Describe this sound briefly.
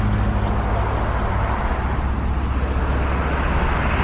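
Urban street traffic: vehicle engines running in a continuous low hum, with traffic noise swelling and easing as vehicles move along the road.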